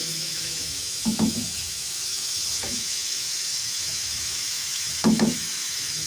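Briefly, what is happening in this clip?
Steady hissing and sizzling of water just added to a hot pot of fried masala and mash (urad) dal, stirred with a wooden spoon.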